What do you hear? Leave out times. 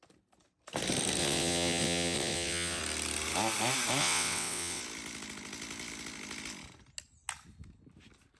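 Stihl MS250 two-stroke chainsaw pull-started.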